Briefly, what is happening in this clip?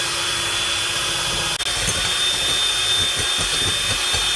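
A few knocks from the bowls being handled.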